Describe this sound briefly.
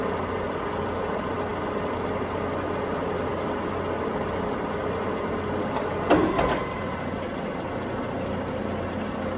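Warner & Swasey 4A turret lathe running under power, its headstock motor and gears humming steadily.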